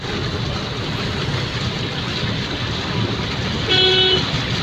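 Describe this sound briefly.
Steady street and traffic noise on a flooded road.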